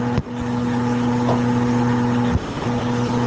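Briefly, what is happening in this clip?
Steady low electrical hum from the recording setup, with a few sharp clicks.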